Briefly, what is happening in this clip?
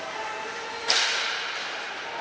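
Sharp slaps and thuds of a basketball game in a reverberant gymnasium.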